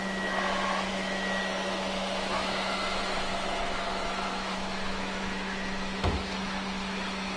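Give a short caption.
Lefant F1 robot vacuum cleaner running on carpet.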